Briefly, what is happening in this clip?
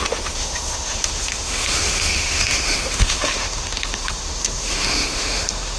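Water splashing and sloshing as a hooked fish is brought in.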